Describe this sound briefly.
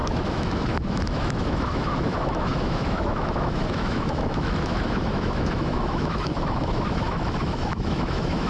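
Steady, loud wind noise buffeting the microphone of a camera carried on a moving mountain bike.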